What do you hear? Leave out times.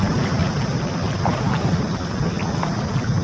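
Small waves lapping over a steady low rumble, with a faint high steady hiss.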